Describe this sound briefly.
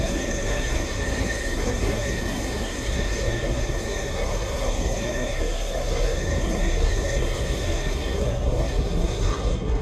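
Tram running, heard from inside the passenger car: a steady low rumble with a thin, steady high whine over it.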